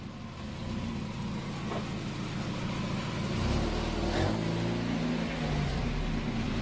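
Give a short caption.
1993 Mazda Miata's 1.6-litre four-cylinder engine running as the car drives in at low speed, growing louder as it comes close.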